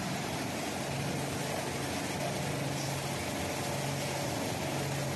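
Fully automatic blanket hemming machine running: steady machinery hiss with a low motor hum that comes and goes every second or so.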